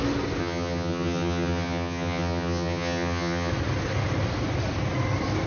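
Steady low rumble of outdoor urban background noise, with no distinct event standing out.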